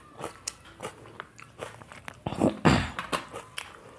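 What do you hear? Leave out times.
A person eating by hand: close chewing and crunching with many quick mouth clicks.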